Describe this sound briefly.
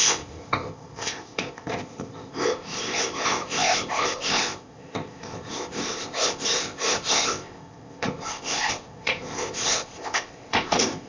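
Hand files rasping across a small metal part clamped in a bench vise, taking the corners off.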